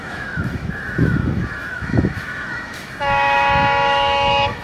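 Multi-tone locomotive horn sounding one steady blast of about a second and a half, a little past halfway through, as a train approaches. Crows caw before it.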